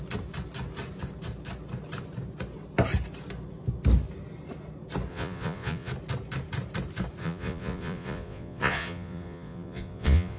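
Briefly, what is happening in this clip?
Knife chopping garlic cloves on a wooden cutting board.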